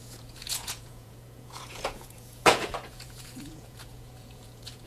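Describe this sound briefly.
Foil-wrapped football card packs and their cardboard hobby box handled: faint crinkling and rustling as the packs are slid out of the box and stacked.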